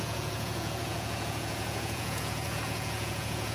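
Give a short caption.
Diesel engine of heavy earthmoving machinery running steadily.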